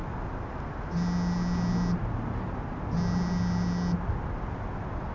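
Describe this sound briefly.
A smartphone vibrating for an incoming call.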